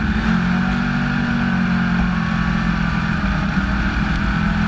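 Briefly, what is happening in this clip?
SK Lite Modified race car's engine running hard at racing speed, heard from inside the cockpit, its pitch rising and falling through the laps.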